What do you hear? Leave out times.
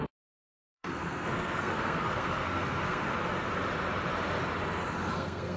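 Kubota DC-93 rice combine harvester running steadily.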